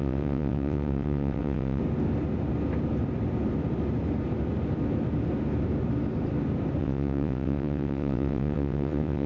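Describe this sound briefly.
Airbus A320 cabin noise in flight, heard inside the cabin next to the wing: a loud, steady rush of turbofan engine noise and airflow with a few faint steady tones running through it.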